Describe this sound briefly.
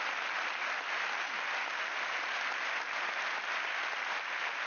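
Football stadium crowd applauding steadily: a dense, even patter of many hands clapping, held as a minute's applause.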